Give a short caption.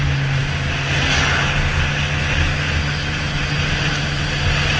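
Suzuki GSX-R1000 inline-four engine running steadily at cruising speed, heard from the rider's seat with wind rushing over the microphone.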